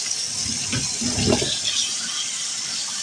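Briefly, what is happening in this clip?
Kitchen tap running steadily into a stainless steel sink as raw shrimp are rinsed under it by hand, with a few soft knocks from the shrimp being handled.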